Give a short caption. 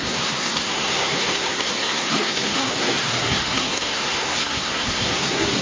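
A hailstorm with rain: a steady hiss of downpour with many sharp ticks of hailstones striking tiled floor and hard surfaces.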